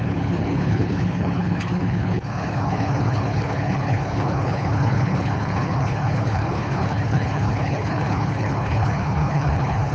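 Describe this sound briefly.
Riding lawn tractor's engine running steadily while mowing, its pitch stepping up and down a few times.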